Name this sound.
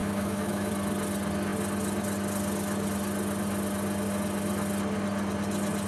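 lathe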